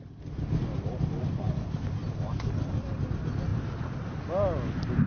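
Steady low rumble with wind buffeting the microphone. A person's voice calls out briefly about four and a half seconds in, and there is a sharp crack just after five seconds.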